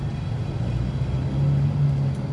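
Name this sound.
minibus engine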